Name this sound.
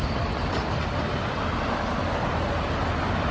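tram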